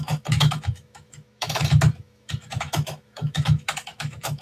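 Typing on a computer keyboard: quick runs of keystrokes broken by short pauses, the busiest run about two seconds in.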